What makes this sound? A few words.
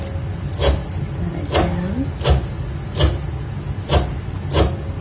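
knife chopping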